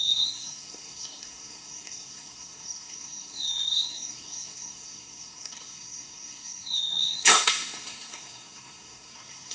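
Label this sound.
air rifle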